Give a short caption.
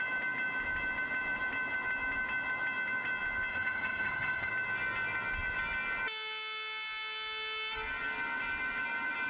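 Railroad crossing bells ringing steadily while a train horn sounds the grade-crossing signal: long, long, short, long.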